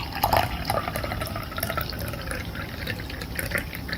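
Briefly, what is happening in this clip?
Milky banana drink poured from a plastic bottle into a glass tumbler: a quiet pour and splash.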